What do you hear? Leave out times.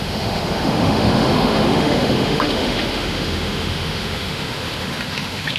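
A crowd of koi churning the pond surface.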